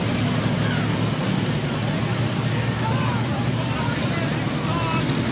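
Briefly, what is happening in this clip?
Steady low drone of idling vehicle engines, with indistinct voices of people talking.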